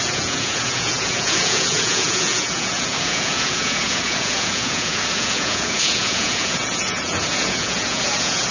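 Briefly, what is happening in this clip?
An HDPE extrusion blow molding machine running: a steady dense hiss and hum of machinery.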